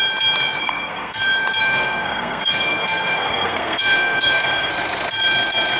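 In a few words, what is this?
level crossing bell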